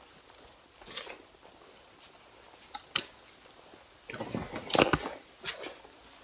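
Irregular rustling and crinkling bursts from a heavy rubber protective suit and brushing leaves as the wearer moves, loudest in a cluster a little past the middle.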